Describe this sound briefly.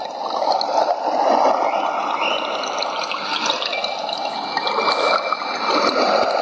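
Rushing-water nature sound from a radio programme, heard through a shortwave receiver.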